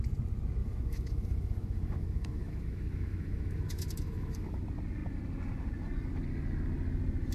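A steady low rumble, with a few short faint clicks scattered through it.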